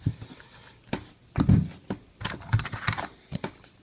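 Trading cards and a foil card pack handled on a table: scattered soft taps and rustles, with one louder knock about one and a half seconds in.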